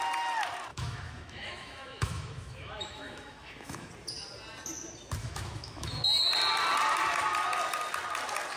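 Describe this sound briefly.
Volleyball game sounds in a gymnasium: a string of sharp smacks and thuds as the ball is hit and strikes the hardwood floor, echoing in the large hall. Players' voices call out in several stretches between the hits.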